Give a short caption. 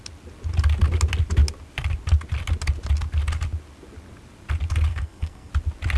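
Typing on a computer keyboard.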